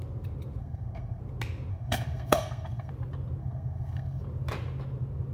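Sharp hard-plastic clicks and knocks from CEE form industrial connectors being handled: about four distinct clicks a second or so apart, the loudest about two seconds in, over a steady low hum.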